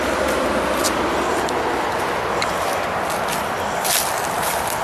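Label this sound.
road traffic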